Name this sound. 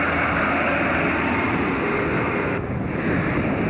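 truck engine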